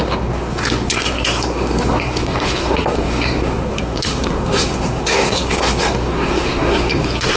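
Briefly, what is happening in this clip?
Chewing and biting into a pork cutlet with pizza sauce and cheese on top, mixed with many short clicks and scrapes of a plastic utensil against a plastic lunchbox tray.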